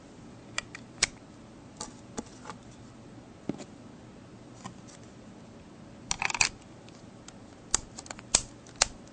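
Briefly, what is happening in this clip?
Sharp irregular clicks and taps of a clear hard plastic Gear4 iceBox Pro case being handled and pressed onto an iPhone.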